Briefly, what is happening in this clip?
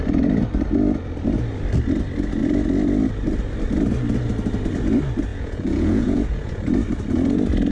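Off-road dirt bike engine being ridden on a trail, revving up and down with the throttle.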